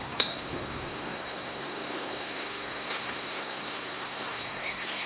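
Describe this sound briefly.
Metal tent peg being driven into the ground with a hammer.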